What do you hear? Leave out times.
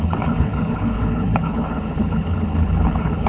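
Fishing boat's engine running steadily with a low hum heard on deck, broken by a few scattered knocks and clicks.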